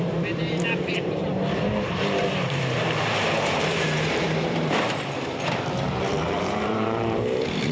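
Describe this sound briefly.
Engines of several folkrace cars at full throttle on a dirt track, overlapping, their pitch climbing and dropping again and again as the drivers accelerate, lift and shift gear.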